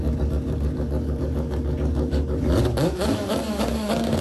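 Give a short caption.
Naturally aspirated Honda drag car engines revving hard and accelerating, with held high revs that drop away and rising sweeps as the car pulls through the gears.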